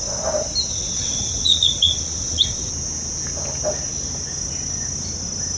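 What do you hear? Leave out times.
Steady high-pitched insect drone, like crickets.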